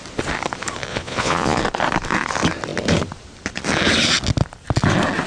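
Close rustling and crackling with many scattered clicks and crunches: clothing and packed snow rubbing near the microphone as the angler handles a fish and lays it on the snow.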